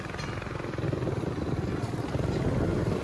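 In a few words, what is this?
motorcycle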